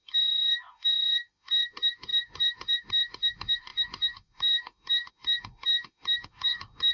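Continuity-test beeper of a Venlab VM-200M multimeter as the probes are touched on and off a component: three longer beeps, then short high beeps at about four a second. At this fast tapping rate some touches are missed and give no beep, though the beeper still responds quickly.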